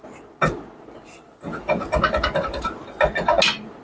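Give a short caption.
A new brake rotor being worked onto the wheel hub and its studs.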